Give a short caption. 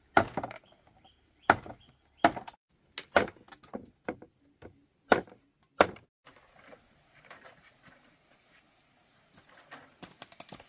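Bamboo knocking and clacking as a woven bamboo basket is worked by hand.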